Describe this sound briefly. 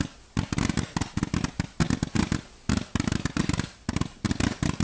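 Nico 'Northern Lights' 300-shot, 8 mm, noise-reduced fireworks battery firing, a fast dense string of small pops.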